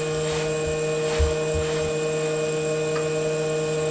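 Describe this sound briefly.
Steady electrical hum holding several pitches, with faint scattered ticks and scrapes as old gasket is picked off a motorcycle cylinder.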